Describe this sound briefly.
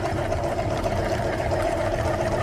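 Electric meat grinder's motor running steadily with a constant hum while ice cream bars are forced down onto its auger.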